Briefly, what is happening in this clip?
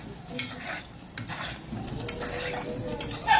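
Bolinhos de chuva sizzling as they deep-fry in hot oil in an aluminium pot, while a metal spoon stirs them and clinks and scrapes against the pot many times.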